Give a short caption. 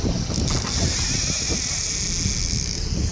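Wind buffeting the microphone over the rumble of a moving charter boat.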